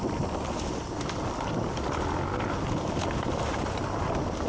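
Dirt bike engine running steadily at low revs under the rider, with wind on the microphone and a few faint knocks from the trail.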